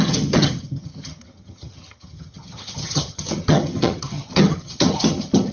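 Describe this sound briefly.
American Staffordshire Terrier puppy playing with plastic balls on a tile floor: a busy run of knocks and clicks from paws and ball on the tiles, mixed with short dog vocal sounds.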